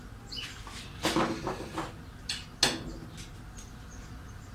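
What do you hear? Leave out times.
Irregular clicks, taps and light knocks of hard plastic vacuum-cleaner housing parts being handled, shifted and set down on a workbench, with the vacuum's motor not running.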